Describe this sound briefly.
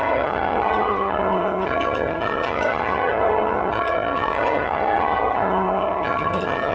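A ring of six church bells (16 cwt, tenor in E) rung full circle by rope in change ringing. The bells strike one after another in rows that step down in pitch, over and over, heard from the ringing chamber below the bells. The tenor is oddstruck, so its blows fall unevenly.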